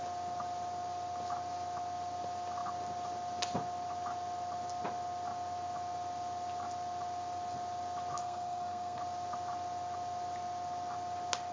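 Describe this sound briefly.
A steady high-pitched hum, one unchanging tone, with a few faint clicks and knocks scattered through.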